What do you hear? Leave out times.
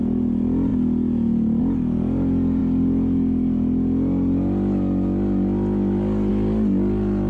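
ATV engine running hard under throttle, its pitch rising and falling with the revs.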